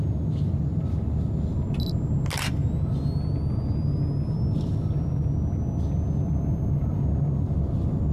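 Low steady rumble of a horror film's tense ambient soundtrack in a dark, still scene, with faint high tones slowly rising. One sharp click about two seconds in.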